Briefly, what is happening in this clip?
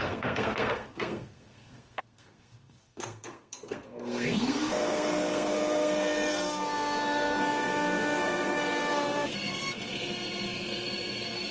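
Woodworking power tools: a few knocks and clicks.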